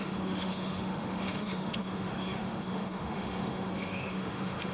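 Short high-pitched chirps repeating about two or three times a second over a steady low hum, with a few faint rustles and light clicks as leaves are laid into the habitat container.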